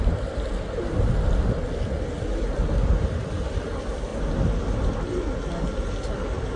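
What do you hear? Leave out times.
Bulk carrier passing close alongside the quay.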